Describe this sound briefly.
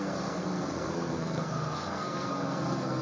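BIK 103M electric feed grinder running steadily as it shreds hay.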